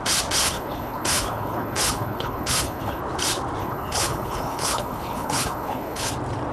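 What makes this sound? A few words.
pressure washer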